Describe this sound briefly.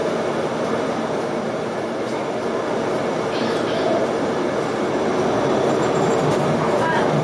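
Cabin noise of a King Long KLQ6116G city bus under way.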